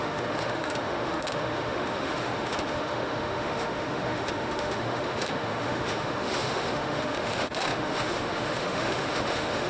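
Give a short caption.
A plastic courier pouch being slit with a box cutter and torn open by hand, giving scattered crinkles and sharp clicks.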